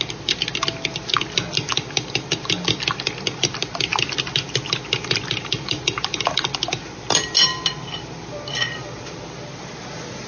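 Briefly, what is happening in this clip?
Metal fork beating raw eggs in a glass mixing bowl: a fast, uneven run of clicks as the fork strikes the glass.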